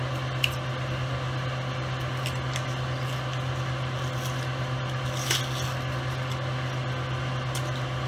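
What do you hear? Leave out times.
A steady low electrical hum from a running kitchen appliance or fan, with a few sharp, widely spaced clicks and taps from handling a plastic spice shaker and its cap.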